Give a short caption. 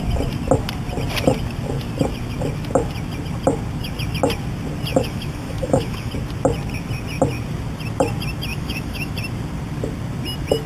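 Birds calling by the water.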